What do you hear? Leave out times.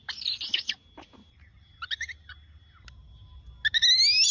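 Baby macaque calling for its mother in a rapid series of shrill cries.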